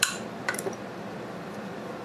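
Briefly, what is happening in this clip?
Light metal clinks of a small wrench and hand tools working on a small engine's connecting rod cap nuts.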